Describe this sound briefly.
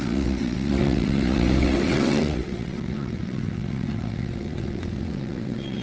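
Engine of a large custom four-wheeled quad bike revved repeatedly at low speed, its pitch swinging up and falling back several times between steady running.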